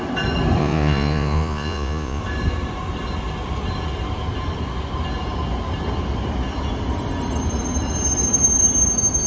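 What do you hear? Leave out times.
A Metra Electric Highliner II bilevel electric multiple-unit train runs into the platform and slows to a stop.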